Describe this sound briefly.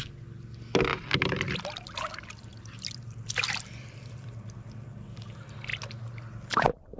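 Water sloshing and gurgling as a small snook is released by hand over the side of a boat.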